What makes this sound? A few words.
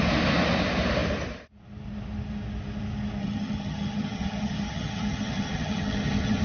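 train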